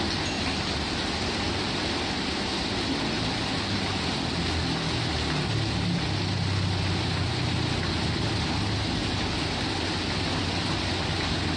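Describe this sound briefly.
Heavy rain pouring steadily onto a paved lane, puddles and garden foliage, a dense even hiss.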